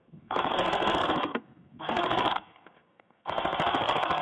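Airsoft rifle firing on full auto in three bursts of rapid, even shots: a burst of about a second, a short half-second burst, then a longer burst from about three and a half seconds in.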